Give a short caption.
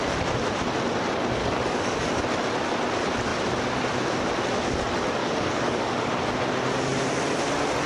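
Wind rushing over the microphone of a moving motorcycle, with the engine faintly heard underneath, its pitch rising in short glides and dropping again several times as it accelerates through the gears.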